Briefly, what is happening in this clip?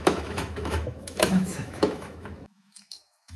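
Domestic electric sewing machine stitching through layers of coat fabric.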